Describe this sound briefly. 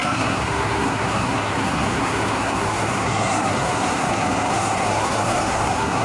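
A 1998 Ford F800's Cummins 5.9 L diesel engine running steadily to power the truck's bucket boom as the boom is raised.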